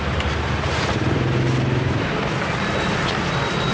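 Road traffic going by on a city street: a motor vehicle's engine hum over steady traffic noise. The hum is strongest for the first two seconds and then eases off.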